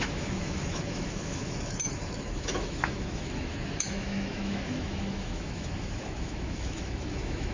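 A few sharp metallic clinks of a spatula and skewer striking a large flat iron griddle, the sharpest about four seconds in, over a steady background rumble.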